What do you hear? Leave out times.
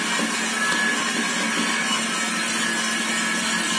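Kaldi Wide drum coffee roaster running over a gas burner.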